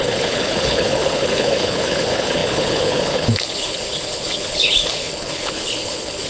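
Outdoor field ambience with no speech. A steady low rumble runs for the first half and ends with a click about three and a half seconds in. A quieter stretch follows, with a high steady whine and a few faint bird chirps.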